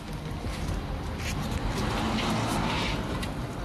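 Background vehicle noise: a low engine rumble that swells and fades again about two to three seconds in, like a vehicle passing, with a few faint knocks.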